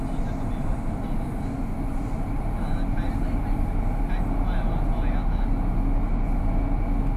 Taipei, Taiwan - Take the MRT
Taipei City, Taiwan, 7 December 2012